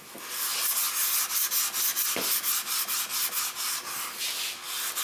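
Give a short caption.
The cast-iron sole of an old block plane is scrubbed back and forth on sandpaper over a flat surface, lapping the sole flat and taking out scratch marks. It makes a quick, even run of scratchy strokes.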